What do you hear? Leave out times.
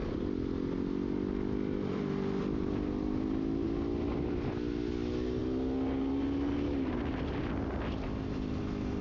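Motorcycle engine running steadily at road speed, with wind noise on the microphone.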